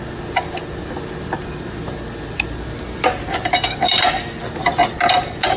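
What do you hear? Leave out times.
Irregular small metallic clicks and taps as a thin screwdriver and gloved fingers work a thickness planer's ribbed drive belt onto its pulleys.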